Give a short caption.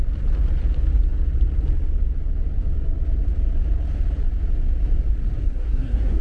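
Car driving on a wet road, heard from inside the cabin: a loud, steady low rumble of engine and road noise.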